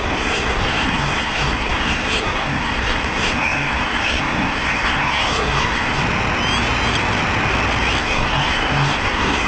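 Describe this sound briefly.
Steady outdoor background hiss picked up by the nest camera's microphone, with faint, quick, high bird chirps scattered throughout.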